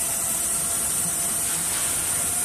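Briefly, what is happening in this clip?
Framo portable hydraulic cargo pump and its hydraulic supply running steadily under pressure: a loud, even machinery noise with a constant whine through it.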